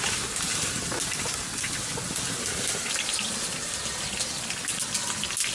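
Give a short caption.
Wild vegetable greens being picked by hand.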